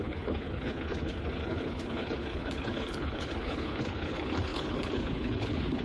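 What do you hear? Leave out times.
Model steam tank locomotive and coaches running along the layout's track.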